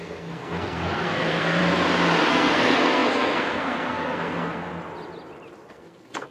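A Nissan Frontier pickup rolling slowly past on a gravel driveway: the engine runs at low speed under the crunch of tyres on gravel, swelling as it passes close and fading out about five seconds in. A single knock follows near the end.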